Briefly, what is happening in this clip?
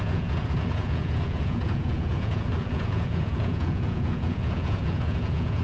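Drift car engine revving in repeated swells.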